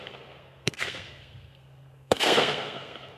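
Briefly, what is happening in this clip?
Legend Fireworks Hit Team 200-gram cake firing.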